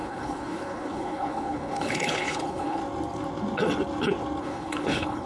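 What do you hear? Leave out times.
A person slurping and eating a mouthful of rice noodles (khanom jeen).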